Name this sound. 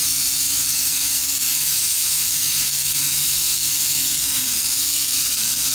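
model train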